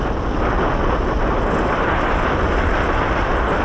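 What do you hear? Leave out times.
Rushing wind buffeting the microphone in flight under a paraglider, steady and loud.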